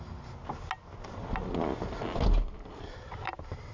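Handling noise as a person climbs into an SUV's driver's seat: a few sharp clicks, rustling and, about halfway through, a dull thump, the loudest sound.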